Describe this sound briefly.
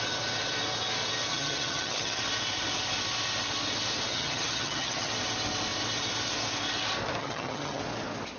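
Antique sawmill's large circular blade cutting lengthwise through a log: a loud, steady sawing noise over a low steady hum.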